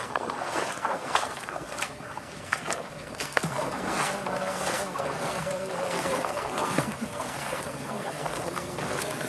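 River water splashing and sloshing, with many irregular sharp splashes.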